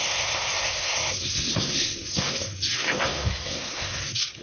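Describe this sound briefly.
Kitchen tap running steadily into a stainless-steel sink for long stretches, between bouts of short, sharp rustling as bunches of leafy greens are handled.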